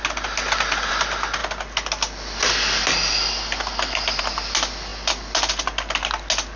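Typing on a computer keyboard: quick runs of keystrokes with short pauses between them, a few keys struck harder than the rest.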